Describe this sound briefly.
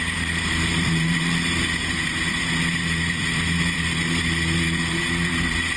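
Piston engine and propeller of a high-wing single-engine light aircraft running at full power through the take-off roll and climb-out, over a steady rush of air.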